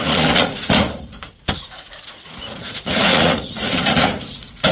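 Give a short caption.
Hollow concrete blocks being unloaded from a pickup truck's bed.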